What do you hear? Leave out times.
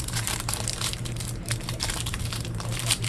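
Clear plastic wrapper of a trading-card hanger pack crinkling and tearing as it is opened and pulled off by hand.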